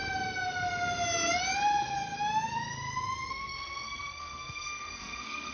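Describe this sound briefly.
Siren on a 1981 Mack CF aerial tower fire truck.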